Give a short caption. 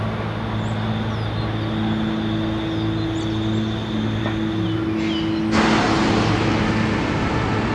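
Low steady drone of sustained tones throughout.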